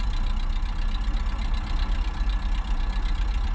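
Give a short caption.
Luscombe 8A's small Continental A-65 aircraft engine idling steadily, its propeller turning slowly, during the landing rollout and taxi.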